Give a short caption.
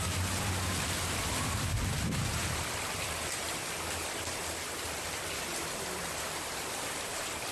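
Heavy rain pouring steadily onto pavement and shrubs.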